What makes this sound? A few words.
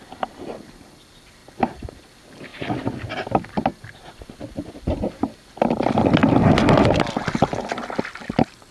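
fish splashing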